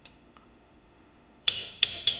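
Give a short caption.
Spoon clinking and scraping rapidly against a stainless steel pot in four short bouts, as chicken bouillon is spooned in and stirred.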